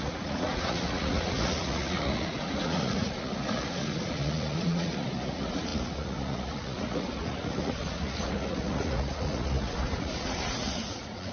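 Jet ski engines running at speed over choppy water, mixed with the rush of wash and spray and a low wind rumble on the microphone. The sound eases off slightly near the end.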